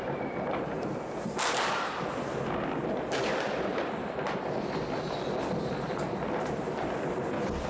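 New Year's fireworks and firecrackers going off all over the city: a dense, continuous crackle and rumble of distant bangs, with two sharper, louder bangs about one and a half seconds in and near the end.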